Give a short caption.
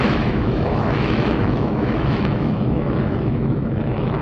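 Lockheed Martin F-35A Lightning II's single F135 turbofan, loud as the jet passes and pulls up into a steep climb.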